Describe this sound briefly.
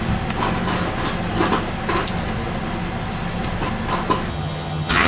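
Thin metal pry blade scraping and clicking along the edge of a bent Huawei Mate 9's metal frame as the phone is pried open: scattered small clicks and short scrapes.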